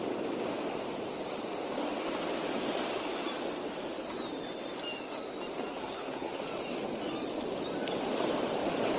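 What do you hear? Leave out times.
Ocean surf.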